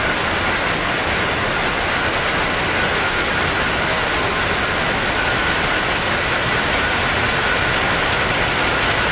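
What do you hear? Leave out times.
28-type sisal processing machine running: a loud, even mechanical din with two steady high tones running through it.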